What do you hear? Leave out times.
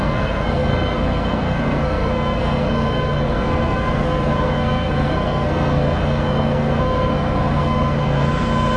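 Ventrac compact tractor running steadily under load with its Tough Cut mower deck cutting overgrown grass: an even engine drone with a steady whine over it.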